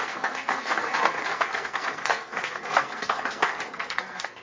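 A roomful of people applauding, dense clapping that thins out near the end.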